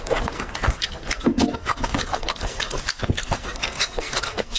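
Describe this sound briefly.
Close-miked eating sounds from marrow bones in chili oil: sucking and chewing the marrow, with many wet mouth clicks and smacks and a metal spoon scraping marrow out of the bone.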